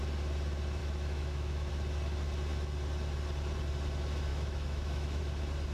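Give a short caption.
Single-engine floatplane's piston engine and propeller droning steadily, heard from inside the cockpit.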